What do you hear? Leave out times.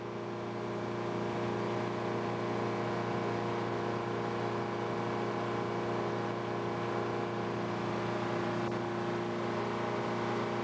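Manual circular sawmill running steadily, its large circular blade spinning free between cuts with the power unit driving it, a constant hum of several steady tones.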